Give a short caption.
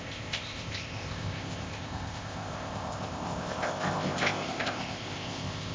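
Toyota pickup truck driving past.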